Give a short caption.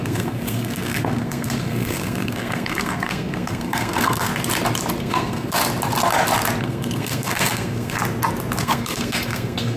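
Clear plastic bag being crinkled and pulled open by hand, a run of irregular crackles and clicks, over a low steady hum.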